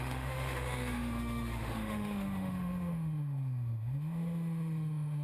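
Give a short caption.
A Xenon kit race car's engine, heard onboard, running hard at racing speed.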